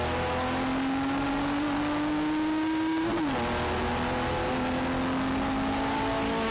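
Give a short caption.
Race car engine heard from inside the cockpit under hard acceleration, its pitch climbing steadily.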